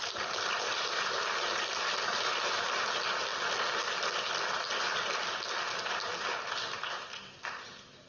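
Audience applauding at the end of a talk: many hands clapping steadily, then dying away near the end.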